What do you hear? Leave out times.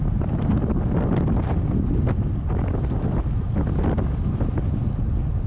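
Wind buffeting the microphone of a camera on a fast-moving bike going downhill, a steady heavy rumble with a few light rattles over it.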